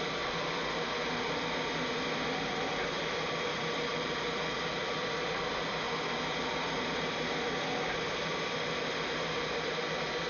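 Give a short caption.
CNC machine running steadily while laser engraving: a constant whir with a few faint steady whines in it.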